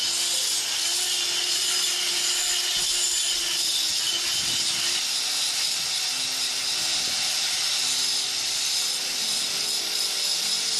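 Handheld power tools grinding and cutting into marble: a steady, unbroken high whirring hiss of a spinning bit abrading stone.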